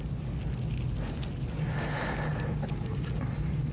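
Steady low room hum with faint rustling and small ticks of gloved hands handling fur while a hypodermic needle is twisted into the tibia.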